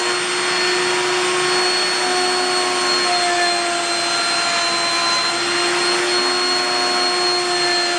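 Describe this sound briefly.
Router motor on a home-built CNC router running steadily while its bit carves letters into a wooden board, a loud continuous whine whose pitch wavers slightly as the cut goes on.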